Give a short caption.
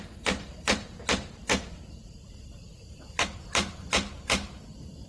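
Claw hammer driving nails into a wooden frame to fasten shade netting.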